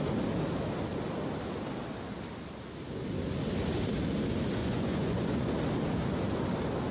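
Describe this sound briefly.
Mediterranean sea surf breaking and washing up a sandy beach, in two swells.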